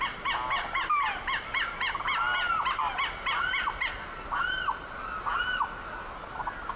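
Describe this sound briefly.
Rural early-morning ambience of birds calling.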